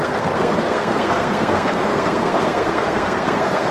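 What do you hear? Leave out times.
Shallow, clear stream flowing steadily over a bed of pebbles and stones, a continuous burbling rush of water.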